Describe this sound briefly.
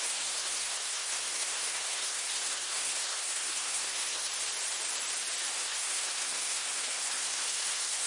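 Steady, loud rush of slipstream wind over a camera mounted outside on a light aircraft's engine cowling in cruise, an even hiss with no distinct engine tone.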